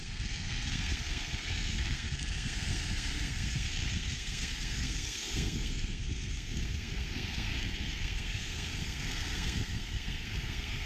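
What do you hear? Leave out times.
Heavy wind buffeting on the handlebar-mounted action-camera microphone over the rumble and hiss of drift trike wheels rolling and sliding on asphalt during a fast downhill run.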